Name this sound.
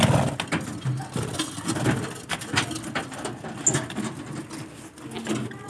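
budgie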